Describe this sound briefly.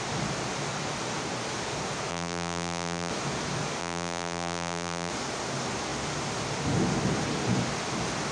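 Steady rain falling, an even hiss throughout.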